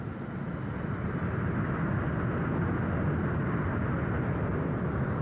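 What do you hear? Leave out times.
Jet engine roar of an Airbus KC-30A (A330-200 MRTT) tanker rolling out on the runway after landing, from its two General Electric CF6-80E1 turbofans.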